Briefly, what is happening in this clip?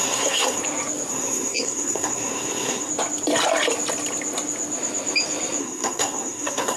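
DP oil (diethyl phthalate solvent) being poured from a plastic bucket into perfume in another plastic bucket, a liquid rush that comes in several pours.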